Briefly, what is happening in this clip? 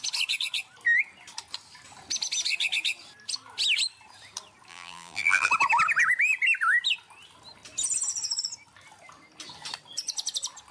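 White-rumped shama giving its kretekan.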